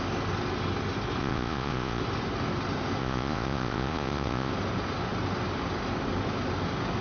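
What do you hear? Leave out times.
Pellet stove running: a steady mechanical whir and hum of its blower fans.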